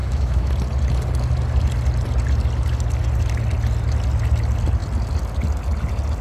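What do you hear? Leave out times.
Wind buffeting the microphone: a steady, unsteady-level low rumble.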